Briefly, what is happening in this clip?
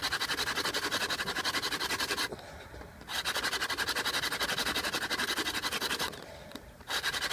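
A yucca hand-drill spindle spinning in a box elder hearth board makes a steady dry wooden rubbing.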